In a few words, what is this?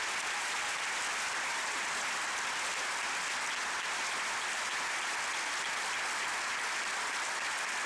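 applause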